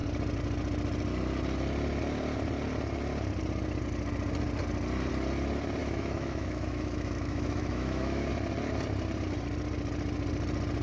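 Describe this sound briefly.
Small off-road vehicle engine running while driving along a rough dirt track, its pitch drifting up and down with the throttle.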